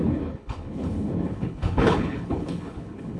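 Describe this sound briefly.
Wall-oven door being handled, opened and shut, giving a series of knocks and clunks.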